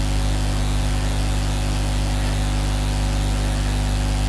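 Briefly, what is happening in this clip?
Steady electrical hum with a constant hiss behind it, the background noise of the recording's microphone chain; nothing else stands out.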